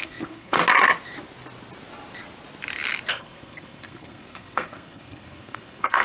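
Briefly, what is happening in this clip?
Scattered metal clicks and clinks of a socket wrench being worked on a fastener at the top of a motorcycle engine's cylinder head.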